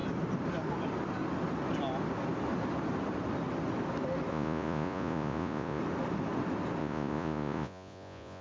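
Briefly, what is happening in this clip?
Steady, loud drone of airliner cabin noise: the engines and the rush of air heard inside the passenger cabin.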